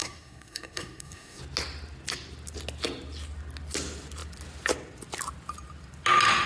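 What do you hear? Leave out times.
Soft pink slime handled in and out of its plastic tub.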